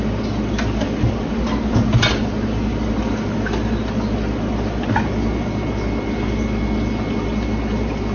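Beef and broth cooking on a gas stove: a steady hiss with a low hum underneath. A few light clinks of kitchenware, about a half, two and four and a half seconds in.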